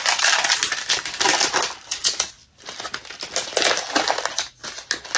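Crinkly blind-bag packaging being handled and opened by hand: a dense run of crackling crinkles that stops briefly about halfway through and again near the end.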